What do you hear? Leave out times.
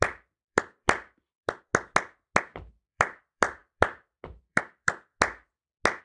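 One person clapping a written rhythm in 3/4 time: uneven groups of sharp hand claps mixing eighths, triplets and quick sixteenth-note runs.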